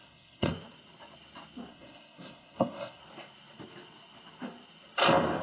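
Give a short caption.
Wooden panels knocking and clattering as they are handled and set into place over a boat's compartment: a string of sharp wooden knocks, spaced irregularly.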